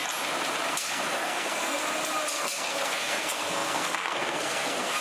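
3 lb combat robots fighting in an enclosed arena: a steady mechanical din of electric drive motors and spinning weapons, with a few sharp knocks of robots striking each other about half a second in and again near two and a half seconds in.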